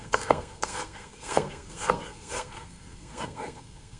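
Chef's knife slicing a red onion into half-moon slices on a wooden chopping board: a knock of the blade on the board with each cut, irregular at about two a second, stopping about three and a half seconds in.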